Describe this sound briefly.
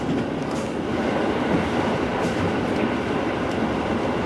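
JR Central 373 series electric multiple unit running at speed, heard from inside the car: a steady rumble of wheels on rail with occasional light clicks from the track, including a stretch through a tunnel.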